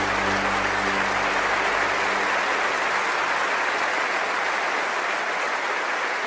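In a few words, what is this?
applause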